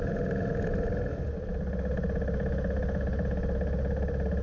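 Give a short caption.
Motorcycle engine running steadily at cruising speed.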